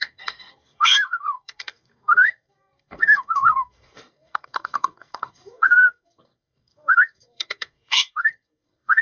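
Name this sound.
parakeet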